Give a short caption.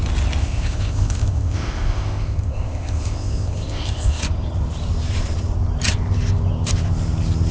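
Steel shovel digging into soft compost and soil, with irregular scrapes and knocks of the blade. A steady low rumble runs underneath.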